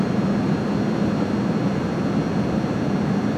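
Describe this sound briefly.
Steady room noise: an even hiss with a constant low hum and no distinct events.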